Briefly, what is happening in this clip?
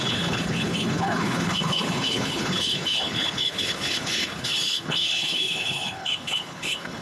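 A stream of motorcycles riding past at low speed, their engines running one after another, with horns tooting now and then.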